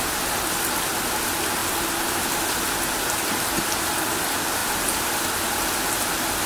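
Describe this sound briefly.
Steady rain falling on a flat concrete rooftop and splashing on the wet surface.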